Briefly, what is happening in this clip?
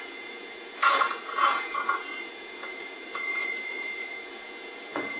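Steel workshop parts being handled.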